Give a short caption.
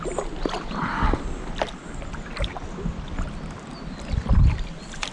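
Small knocks, taps and bumps on the plastic hull of a sit-on-top kayak, with light splashes of water as it is paddled quietly.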